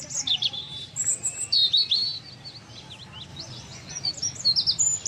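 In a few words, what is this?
bird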